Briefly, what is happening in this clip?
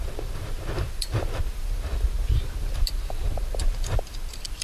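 Climbing gear clinking as a lead climber moves up the rock: irregular sharp metallic clicks of carabiners and quickdraws knocking together, over a steady low rumble.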